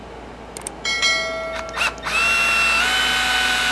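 Cordless drill motor whining in two runs as it drives a screw into the end of an RC truck's aluminium center brace. The first run is short, about a second in. The second is longer, starts just past two seconds and steps up a little in pitch near three seconds, with a click between the runs.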